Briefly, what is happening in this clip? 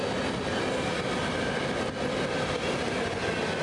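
Freight train cars (boxcars, tank cars and covered hoppers) rolling past: a steady rumble and rattle of steel wheels on the rails, with a faint high tone now and then.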